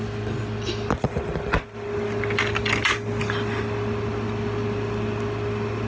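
Handling noise: a few sharp knocks about one and one and a half seconds in, then a short run of lighter clicks about two and a half seconds in, over a steady hum.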